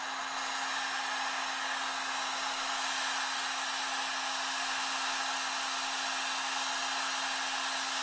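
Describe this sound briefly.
Electric heat gun running steadily, its fan blowing hot air to soften urethane foam; a steady rush of air with a constant motor hum underneath.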